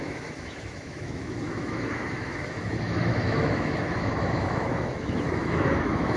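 Boeing 777-300ER's GE90 turbofan engines at approach power on final approach with the landing gear down: a low jet rumble that grows louder about two and a half seconds in.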